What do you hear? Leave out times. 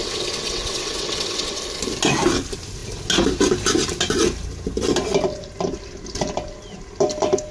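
Cooking in a metal pot: two loud stretches of hissing as ingredients go into the hot pot.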